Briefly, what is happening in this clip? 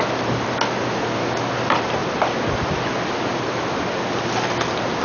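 Four sharp plastic clicks as a DVD case is handled.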